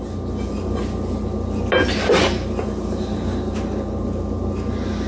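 Two quick knocks of dishes about two seconds in, a ceramic serving platter being handled on the counter, over a faint steady low hum.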